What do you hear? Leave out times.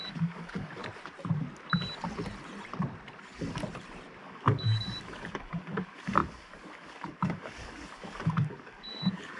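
Small waves lapping and slapping against the hull of a small boat, irregular low knocks. A few short, high beeps come through now and then.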